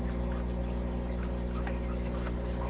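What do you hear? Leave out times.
Aquarium equipment running steadily: a constant low hum with water bubbling faintly underneath.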